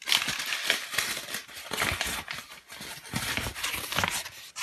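Irregular clicking, scraping and rustling, with a few heavier knocks about two and three and a half seconds in.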